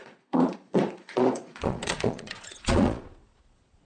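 A quick series of about six dull thuds and knocks, the loudest about three seconds in, like hurried bumping or heavy impacts.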